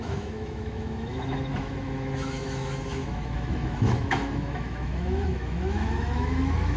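Side-loader garbage truck's diesel engine running with a steady whine as the lifting arm works, two sharp clunks about four seconds in as the bin is set back down, then a rising engine note as the truck pulls away.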